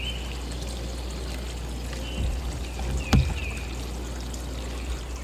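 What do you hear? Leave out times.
Outdoor ambience: a steady background hiss with faint, short bird chirps scattered through it. A few low thumps.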